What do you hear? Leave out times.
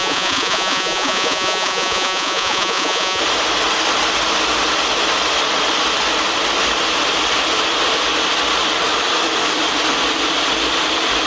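A-10 Thunderbolt II in flight: its twin turbofan engines and the rushing airflow make a steady, dense noise.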